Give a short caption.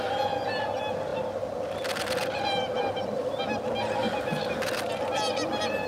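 A flock of whooper swans calling, many short overlapping honks at once, with a few brief rushes of noise.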